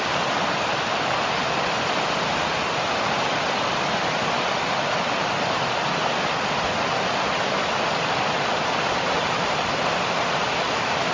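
Mountain creek water rushing over rocks and a small dam: a steady, even rush.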